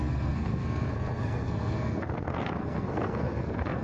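Class 68 diesel locomotive's Caterpillar V16 engine running loud and steady. From about two seconds in, wind buffets the microphone over it.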